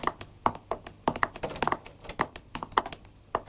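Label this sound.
clicking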